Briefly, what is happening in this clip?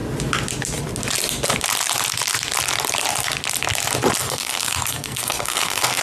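Clear plastic cellophane bag around a candy apple crinkling continuously as it is handled and turned close to the microphone.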